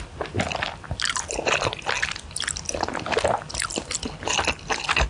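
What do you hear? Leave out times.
Close-miked eating of saucy flat rice noodles and cassava noodles in a spicy broth: wet slurping and sticky chewing with many short mouth clicks and smacks.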